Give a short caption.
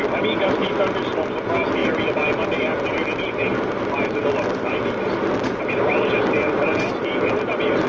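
AM news-radio broadcast audio with a sharp upper cut-off, carrying a steady, indistinct hash of sound with no clear words.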